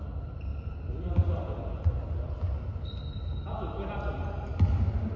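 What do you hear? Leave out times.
Basketball bouncing on a hardwood gym floor.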